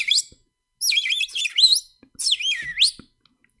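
Bird chirping: three quick runs of high, whistled chirps that sweep down and back up in pitch, with short pauses between them.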